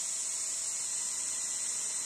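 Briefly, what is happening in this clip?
Handheld electric drill boring a hole into an aluminium heatsink plate.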